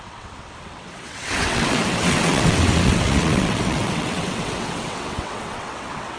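Sea surf: a wave breaks on the shore about one and a half seconds in, its wash rising quickly and then slowly fading. Some wind is on the microphone.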